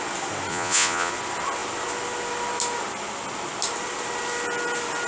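Steady background hum with three sharp knocks, the loudest about half a second in; the small outboard motor is not yet running.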